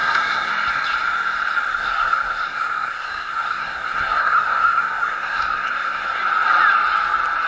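Steady hiss of riding noise, wind and tyres rolling on asphalt, picked up by a camera mounted on a moving bicycle.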